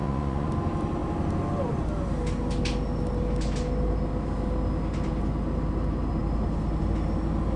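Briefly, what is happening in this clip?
MAN NG 313 articulated city bus standing with its engine idling steadily, a steady whine riding over the engine note. A few light clicks a little after the quarter mark.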